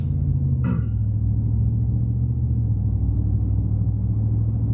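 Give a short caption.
Inside the cab of a moving 2020 Ram 1500 Rebel pickup: steady engine and road rumble, with the engine note shifting a few times.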